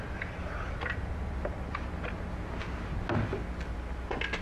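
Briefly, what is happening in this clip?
Scattered clicks, knocks and light metallic clinks of hand work with a caulking gun and a metal flashing panel being applied and pressed into place.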